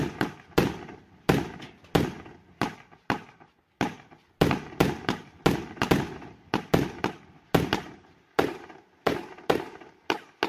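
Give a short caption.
Fireworks display.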